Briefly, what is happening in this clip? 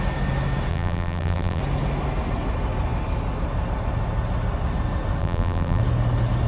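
Freightliner M2 grapple truck's Cummins ISC inline-six diesel running with a steady low rumble.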